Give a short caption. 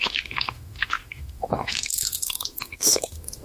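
Close-miked eating sounds of a person chewing wide, flat glass noodles in spicy sauce.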